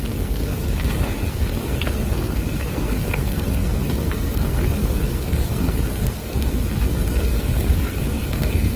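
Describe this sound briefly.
Wind buffeting the microphone.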